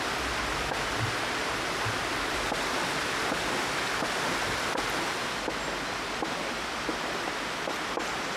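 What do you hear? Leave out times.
Large chef's knife chopping vegetables on a wooden cutting board: about a dozen sharp, irregular knocks of blade on wood.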